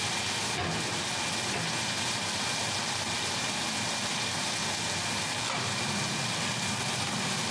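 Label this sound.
frying food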